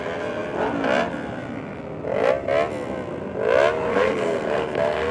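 Sport motorcycle engines idling and being revved in quick rising throttle blips, several times over, with one held at steady high revs for a moment near the end.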